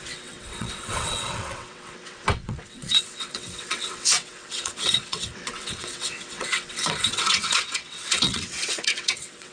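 Scraping, rubbing and irregular clicks of screws being tightened by hand on a ceiling fan's metal mounting bracket.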